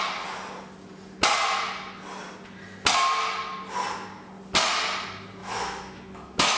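Loaded barbell plates striking a wooden lifting platform at the bottom of each fast deadlift rep: four sharp clanks with a metallic ringing tail, about one every 1.7 seconds. A faint steady hum sits underneath.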